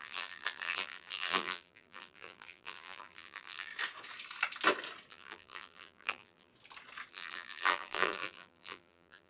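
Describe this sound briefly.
Foil wrappers of trading-card packs crinkling and tearing as they are handled and opened by hand, in irregular bursts.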